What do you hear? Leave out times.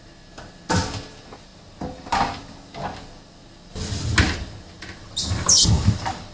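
Ball-lock disconnects being pulled off a Cornelius keg's posts and the keg lifted out of a chest-freezer keezer.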